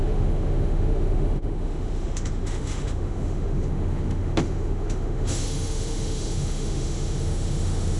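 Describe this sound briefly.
Semi-truck's diesel engine running steadily, heard from inside the cab as the truck creeps forward.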